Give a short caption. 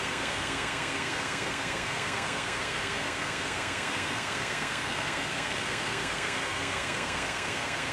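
Steady hiss and hum of running lab equipment, even throughout, with a faint steady high whine.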